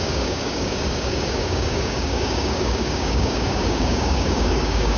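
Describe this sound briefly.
Steady rush of road traffic.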